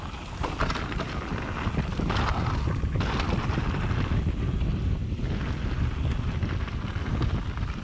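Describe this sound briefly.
Mountain bike riding a dirt trail, tyres rolling with scattered sharp knocks and rattles over bumps, under steady wind buffeting the microphone.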